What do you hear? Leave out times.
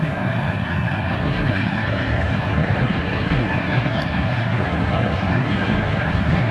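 Long freight train of container wagons running past behind an electric locomotive.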